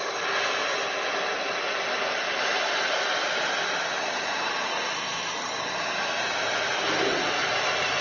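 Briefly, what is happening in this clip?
Gas torch flame hissing steadily as it heats a rusted, seized rear brake drum on a 1970 VW Variant.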